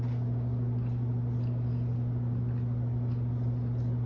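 A steady low electrical hum with an overtone, unchanging throughout, and a few faint small clicks scattered over it.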